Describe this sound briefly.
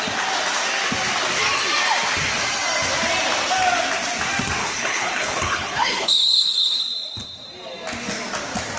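Basketball being dribbled on a gym floor amid spectators' talk and shouts during a youth game.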